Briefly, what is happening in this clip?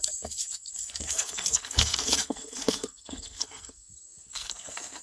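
A mole's claws scratching and scrabbling on a plastic tub and through loose soil as it digs, a dense run of quick scratches.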